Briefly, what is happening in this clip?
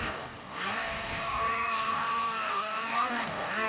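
Two-stroke gas engine of a radio-controlled hydroplane boat running flat out, a steady high-pitched buzz.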